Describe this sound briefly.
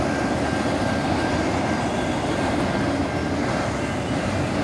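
Freight train of enclosed autorack cars rolling past close by.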